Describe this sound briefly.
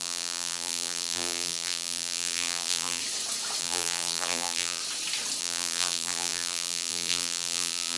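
Shower spray running steadily in a tiled stall, with irregular small splashes as water hits the body and the floor.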